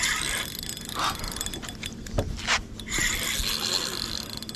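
Penn spinning reel clicking and whirring as a hooked redfish is played on light line, with rustling bursts of handling noise.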